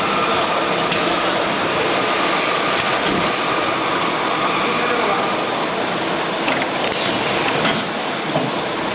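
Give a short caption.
Drop-type case packing machine running steadily.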